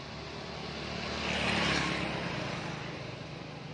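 A vehicle passing by on the road, growing louder to a peak about two seconds in and then fading away.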